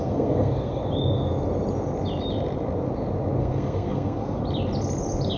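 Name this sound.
birds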